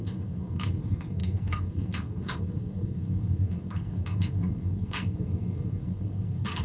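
Keycaps being pressed back onto a Ducky Pocket keypad's Cherry MX Blue switches, giving a dozen or so sharp plastic clicks at uneven intervals.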